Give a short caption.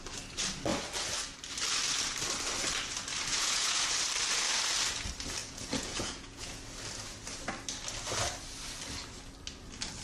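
Brown packing paper crumpling and rustling as it is pulled out of a cardboard box, with scattered light knocks from handling the box and its contents.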